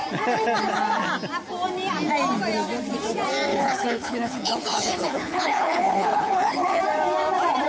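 A crowd of people chattering, many voices talking and calling out over one another with no one voice standing out.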